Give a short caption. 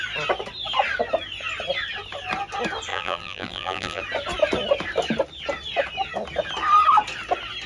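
A flock of young chickens clucking and cheeping continuously while they feed, with many short, high, falling chirps.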